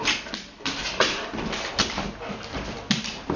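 Golden retriever moving about the room, with irregular sharp knocks and clicks.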